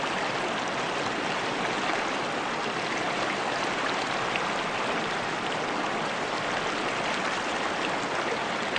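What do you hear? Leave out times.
Clear, shallow stream flowing over stones below a small cascade: a steady, even rush of water.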